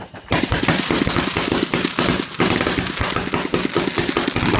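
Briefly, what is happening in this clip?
A 500-shot firework cake firing.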